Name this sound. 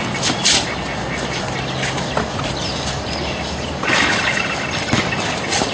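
basketball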